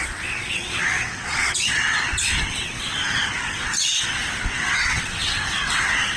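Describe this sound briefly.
Dawn chorus of many birds chirping and calling at once from trees, with harsh cawing calls among them.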